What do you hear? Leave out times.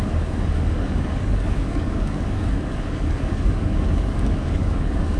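Steady low road and engine rumble heard from inside a car's cabin while it drives along at a constant pace.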